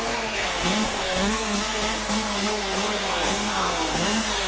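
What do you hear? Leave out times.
A chainsaw engine revved over and over, its pitch swooping up and down without a break.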